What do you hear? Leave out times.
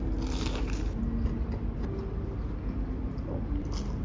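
Crisp fried chicken karaage being bitten and chewed: a run of crackly crunches.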